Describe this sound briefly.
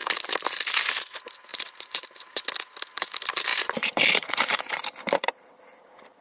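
Toy packaging being torn open and unwrapped, in runs of tearing and crinkling.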